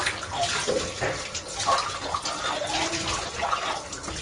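Water sloshing and splashing irregularly as a drinking glass is swished around by hand in a bucket of foamy soapy water.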